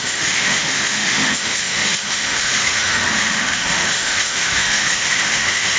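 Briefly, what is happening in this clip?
Small combat robots' electric motors whining steadily as they drive and spin up, with a few short knocks as they collide.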